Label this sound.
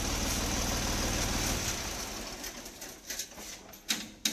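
tractor engine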